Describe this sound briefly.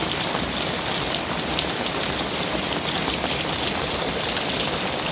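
Steady rain falling, an even hiss dotted with the ticks of many individual drops striking surfaces close by.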